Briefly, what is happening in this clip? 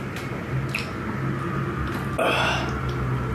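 Close-miked eating of a soft tortilla wrap: scattered wet chewing and lip-smacking clicks.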